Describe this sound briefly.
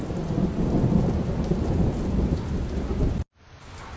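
Rain with low rumbling thunder, a steady noisy wash heaviest in the low end.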